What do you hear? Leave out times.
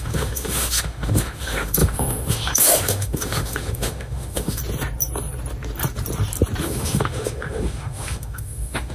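Two small dogs wrestling on a fabric dog bed: faint scuffling of paws and bedding and mouthing.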